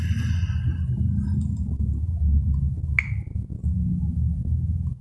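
Steady low electrical hum, with a sharp click at the start and two short clicks about two and a half seconds in and near the end as a smartphone's touchscreen is tapped.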